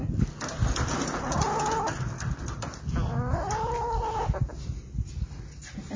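Domestic hen calling: three drawn-out, arching calls, the last and longest lasting about a second and a half.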